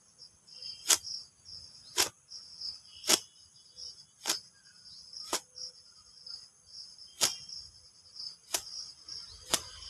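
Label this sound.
towel slap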